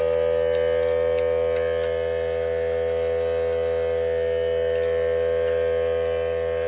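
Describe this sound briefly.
A loud, steady machine hum made of several held tones, unchanging throughout.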